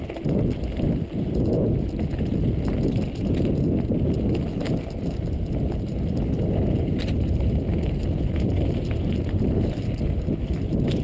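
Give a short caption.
Mountain bike rolling over a rough dirt and gravel trail: a steady, uneven low rumble from the tyres and frame, with scattered clicks and rattles from the bumps.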